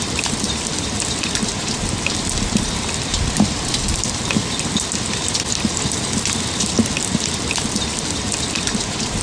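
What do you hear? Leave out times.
Steady rain, with many close drops striking a hard surface as sharp, irregular ticks over an even hiss.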